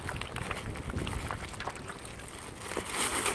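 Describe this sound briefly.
Water splashing and sloshing around mute swans as they dip their bills and necks into the water, with scattered small splashes and drips.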